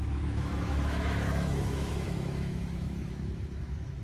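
A vehicle passing close by: its noise swells to a peak about one and a half seconds in and then fades, over a steady low rumble.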